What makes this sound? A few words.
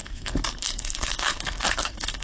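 card pack wrapper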